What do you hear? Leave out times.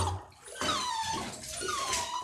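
A puppy in a bathtub whining and crying in many short, falling whimpers, distressed at being bathed, with water splashing and a few dull thuds as it scrabbles against the tub.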